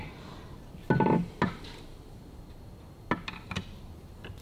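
Steel engine parts clinking against each other by hand in the cam gear case of a Harley-Davidson WLC 45 engine: scattered light taps, with a louder, briefly ringing clink about half a second in. The parts are being refitted with one shim fewer to check the cam end play.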